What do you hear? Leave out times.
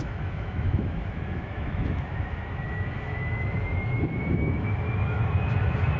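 Airbus A320's CFM56 turbofan engines spooling up for take-off: a whine rising steadily in pitch over a low rumble, growing slowly louder.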